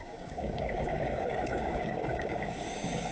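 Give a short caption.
Scuba diver breathing through a regulator, heard underwater.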